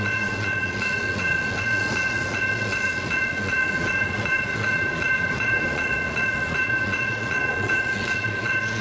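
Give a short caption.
Loaded double-stack intermodal well cars rolling steadily past, a continuous rumble of steel wheels on rail. Several steady high-pitched squealing tones run through it without change.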